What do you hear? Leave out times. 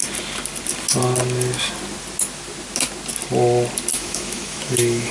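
Lock pick and tension wrench in the keyway of a brass Avocet padlock, making scattered sharp metallic clicks as the pick works the pin tumblers and spool pins. Four short low hums of a voice come between the clicks.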